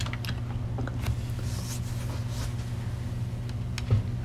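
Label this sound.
computer keyboard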